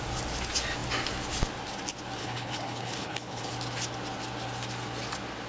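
A steady hum and hiss that cuts off suddenly about one and a half seconds in, then faint scratching and small ticks of a cotton swab and fingers working over a skateboard ball bearing's plastic ball cage.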